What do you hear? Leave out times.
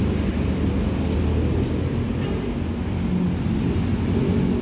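Busy city road traffic: motorcycles, cars and city buses driving past in a steady engine din.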